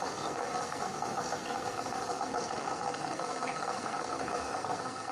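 Espresso machine pulling a shot: a steady mechanical pump hum and vibration as espresso streams into the cup.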